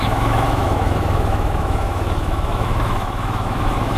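Motorcycle engine running steadily at low revs while the bike is ridden.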